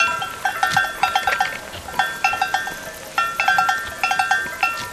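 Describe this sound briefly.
Many bells worn by a grazing herd of livestock, clanking and ringing irregularly at several different pitches.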